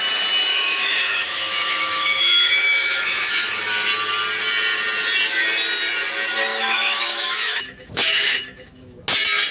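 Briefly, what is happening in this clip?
An angle grinder cuts through the steel of a rusty tractor disc-plough blade.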